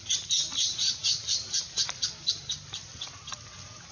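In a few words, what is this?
monkey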